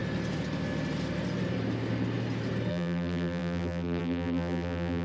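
Tractor engine running steadily at working revs, driving a twin-arm hay rake off the PTO at 540.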